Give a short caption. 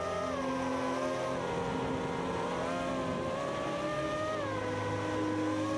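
A five-inch FPV freestyle quad's Racerstar 2205 brushless motors whining, the pitch rising and falling several times as the throttle is worked.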